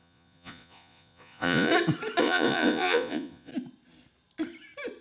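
A person's loud vocal outburst, about a second and a half long, starting a little way in, followed by a few short vocal sounds.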